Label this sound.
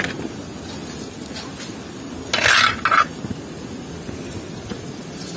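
spoon on griddle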